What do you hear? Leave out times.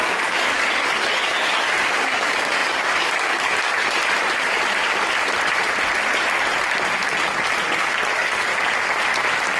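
Audience applause.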